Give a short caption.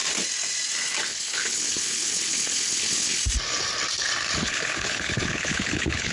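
Battery-powered Thomas & Friends toy engines pushing against each other on plastic track: a steady whir and rattle of small motors and gears, with a few sharp clicks.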